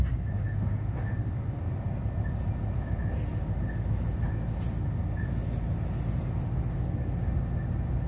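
Steady running rumble of an Adelaide Metro 3000-class diesel railcar in motion, heard inside the passenger cabin, with the low hum of its underfloor diesel engine and a couple of faint clicks.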